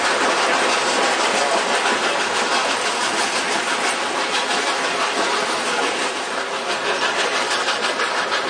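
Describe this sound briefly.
Train ride heard from an open-sided coach behind Canadian Pacific 2-8-0 steam locomotive No. 3716 climbing a grade: a steady rolling and rattling of the coach wheels on the track, with the locomotive working ahead.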